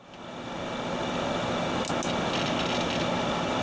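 Steady background room noise with a faint hum, fading in from silence over the first second, with two sharp clicks about two seconds in.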